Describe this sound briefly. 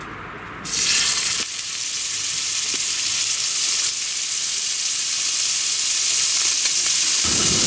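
Meat frying in butter in a 9-inch cast-iron skillet.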